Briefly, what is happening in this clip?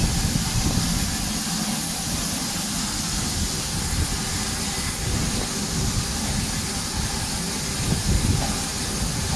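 Steady hiss of steam from standing saddle-tank steam locomotives, with an uneven low rumble underneath.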